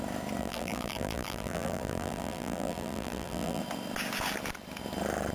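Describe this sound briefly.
Domestic cat purring loudly and steadily close to the microphone, with a few brief clicks and bumps along the way.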